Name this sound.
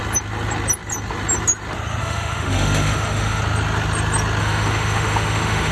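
diesel engine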